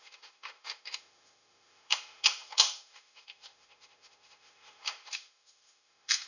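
Irregular small clicks and taps of a precision screwdriver and fingers on the laptop's battery screws and plastic chassis as two screws are taken out, the loudest cluster of clicks about two to three seconds in.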